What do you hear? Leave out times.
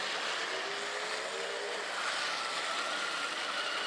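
Demolition derby cars' engines running and revving, with pitch glides rising and falling over a dense steady noise.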